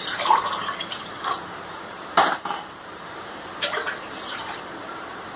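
Water poured from a steel tumbler into a metal kadai on the stove, splashing onto the pan's bottom, with a few sharp metal clinks, the loudest a little under two and a half seconds in.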